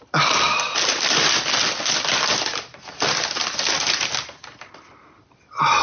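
Brown paper packaging crinkling and rustling as it is unwrapped by hand, in bursts over the first four seconds. A breathy sigh or gasp comes at the start and again near the end.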